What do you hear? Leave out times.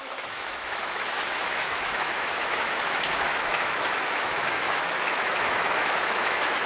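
Concert audience applauding.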